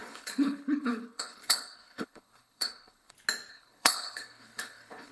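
Irregular sharp clicks and clinks of cutlery against dishes during a meal, about nine separate knocks, with a short murmured 'mm' under a second in.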